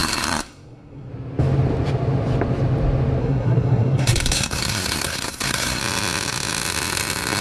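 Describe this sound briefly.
A Lincoln 216 MIG welder arc-welding a crack.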